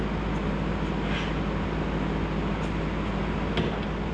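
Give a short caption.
Angle grinder grinding steel angle iron.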